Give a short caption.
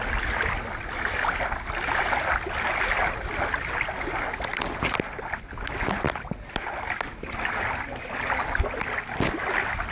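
Wind buffeting the microphone, a steady rough rumble.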